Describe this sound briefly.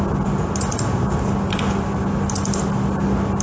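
Light, sharp computer clicks.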